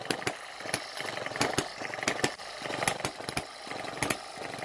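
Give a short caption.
Eachine ET1 single-cylinder hit-and-miss model engine running on its own, firing sharp pops at uneven intervals between coasting strokes, over a steady mechanical clatter from its valve gear and flywheels.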